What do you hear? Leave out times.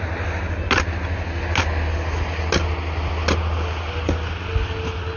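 Pick being swung into stony soil, digging.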